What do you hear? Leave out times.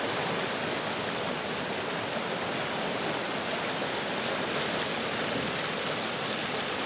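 Fast mountain river rushing through whitewater rapids over boulders: a steady, unbroken rush of water.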